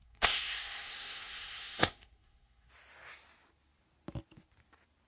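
Compressed air from a shop air hose blowing into a bicycle inner tube to inflate it for a puncture check: a sudden loud hiss lasting about a second and a half that ends in a sharp click.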